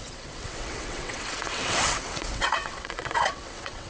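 Metal lid clinking onto a small metal camping pot, two sharp ringing clinks in the second half, after a soft rustle.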